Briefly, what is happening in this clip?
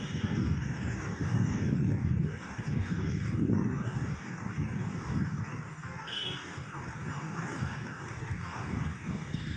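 A freight train of open wagons passing close by, its steel wheels rolling and clattering over the rails in a steady rumble.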